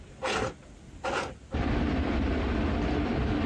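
Three short scrapes as a ceramic beer stein holding pens is handled on a wooden tabletop. About one and a half seconds in they give way to a steady, faint low background hum.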